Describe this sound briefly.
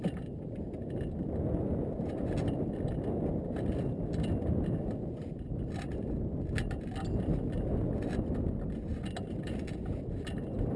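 Steady low rumble of wind buffeting the camera microphone in a small open boat, with scattered light clicks and knocks throughout.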